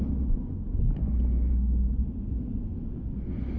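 Motorcycle engine idling, a steady low rumble, with wind buffeting the microphone; a single knock about half a second in.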